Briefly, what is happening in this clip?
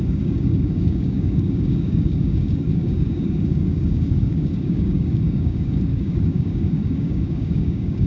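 Steady low roar of a Boeing 757's engines and airflow heard from inside the passenger cabin on approach to landing, with a faint high whine over it.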